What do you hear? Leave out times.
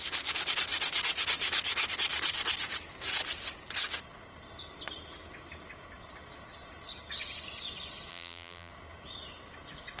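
Sparse crackles from a small wood fire.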